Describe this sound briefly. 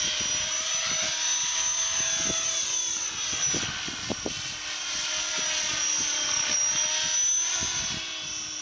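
Align T-Rex 550 3G flybarless electric RC helicopter in aerobatic flight: the high whine of its motor and rotor head with the swish of the blades, its pitch sweeping up and down as the machine manoeuvres.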